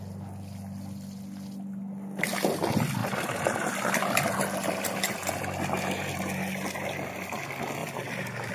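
A garden hose stream pouring and splashing into a plastic kiddie pool full of water, starting suddenly about two seconds in and then running steadily.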